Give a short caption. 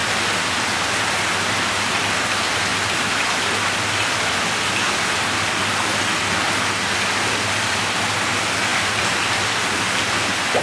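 Steady rush of running, splashing water, with a couple of faint clicks.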